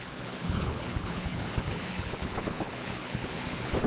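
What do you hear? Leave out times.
Fireworks display.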